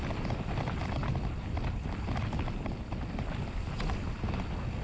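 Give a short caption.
Wind buffeting an action camera's microphone on a mountain bike going downhill fast, with frequent irregular clicks and knocks from the bike and tyres over rough trail.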